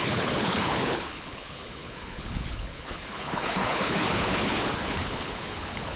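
Small waves washing up onto a sandy beach, surging about half a second in and again around three and a half to four and a half seconds in, with some wind on the microphone.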